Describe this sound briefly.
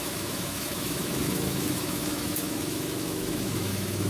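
Okra and green chillies sizzling as they fry in oil in a kadai, with a few sharp clicks of a spatula against the pan.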